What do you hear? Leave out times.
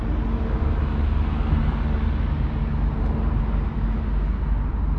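Diesel passenger train running.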